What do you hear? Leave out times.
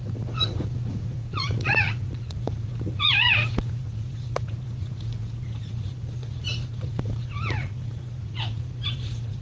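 Newborn puppies squeaking and whimpering in short, high, wavering cries.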